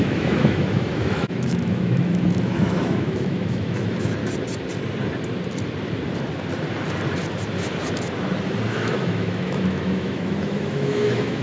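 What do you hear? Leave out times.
Ratchet wrench clicking in quick, uneven runs as the valve cover bolts on a Honda Navi's engine are turned, over a steady background rumble like traffic.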